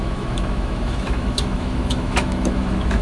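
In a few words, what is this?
background rumble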